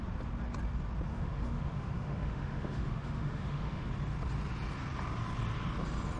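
Steady outdoor parking-lot ambience: a low rumble of distant road traffic, with a faint hiss that grows slightly near the end.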